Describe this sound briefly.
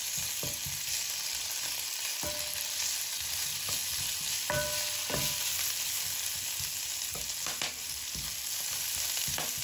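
Sliced mushrooms and kale sizzling in hot olive oil in a pan, being stirred with a wooden spatula.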